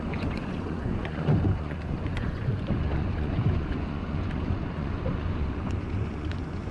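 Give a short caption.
Wind buffeting the microphone on a small fishing boat at sea, over a steady low hum and water sloshing against the hull, with scattered small knocks.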